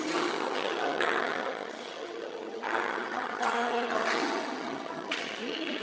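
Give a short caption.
Table tennis balls clicking irregularly against tables and bats, with people talking in the background.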